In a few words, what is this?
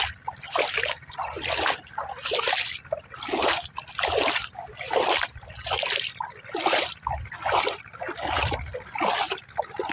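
river water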